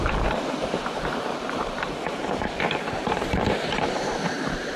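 Footsteps crunching on loose gravel and stone steps, going downhill at a walking pace, with a louder cluster of steps about three seconds in, over the steady rush of a waterfall.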